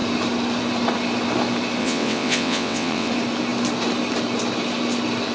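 Steady room hum and hiss with a low, even tone running under it. A scatter of faint small clicks starts about two seconds in.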